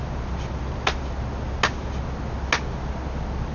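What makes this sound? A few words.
ticks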